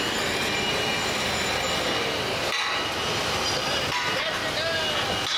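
Construction-site noise from heavy machinery, with a few sharp metallic knocks like hammering heard through the din.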